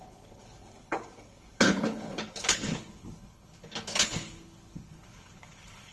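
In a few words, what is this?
water tap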